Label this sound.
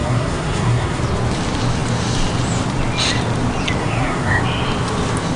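water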